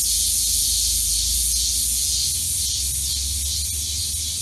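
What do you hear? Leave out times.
A chorus of cicadas buzzing: a steady, dense, high-pitched shrill hiss that holds without pause, with a faint low rumble underneath.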